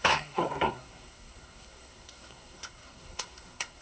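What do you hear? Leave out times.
Kitchen utensils and cookware knocking and clinking.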